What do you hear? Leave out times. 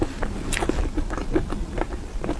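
Close-miked chewing and biting of a chocolate hazelnut crepe cake, with many small crunches and crackles from the hazelnuts and chocolate, a few louder crunches among them.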